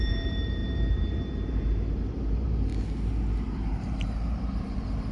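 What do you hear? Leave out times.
Steady low outdoor rumble.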